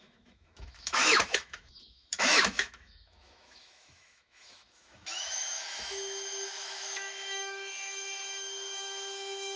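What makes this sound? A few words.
power drill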